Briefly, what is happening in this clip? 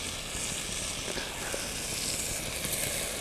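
Hot cooking oil sizzling steadily in pans on a wood-fired stove.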